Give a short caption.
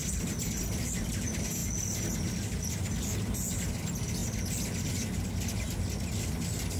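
Hummingbirds chirping in repeated high, squeaky notes around the feeders, over a low background rumble.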